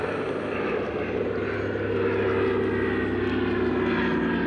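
Two radial piston engines and propellers of a Douglas DC-3 Dakota on a slow, low flypast, a steady drone that grows louder as the aircraft comes closer.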